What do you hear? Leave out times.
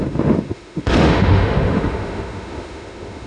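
Daytime aerial fireworks shells bursting: a few small crackles.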